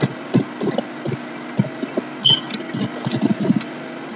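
Typing on a computer keyboard: faint, irregular key clicks as a terminal command is entered. One brief high-pitched chirp about halfway through is the loudest moment.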